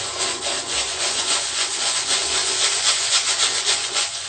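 Semogue 1305 boar-bristle shaving brush working lather over a stubbly cheek and jaw: a faint, bristly rubbing made of quick, even strokes.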